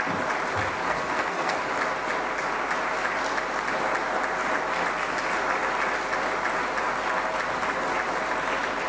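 An audience applauding steadily, many people clapping at once with no break.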